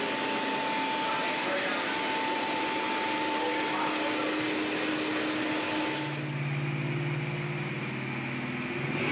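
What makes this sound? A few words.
car engine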